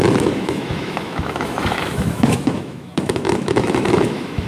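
Aerial fireworks bursting: a dense crackle of many small pops, with one sharp bang about halfway through and a fresh wave of crackling soon after.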